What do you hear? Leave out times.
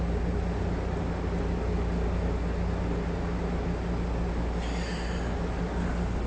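Steady low mechanical hum, even and unchanging.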